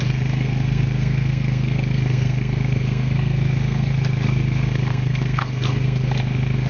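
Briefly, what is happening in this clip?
A steady low motor hum, like an engine running without change, with a few short sharp sounds on top.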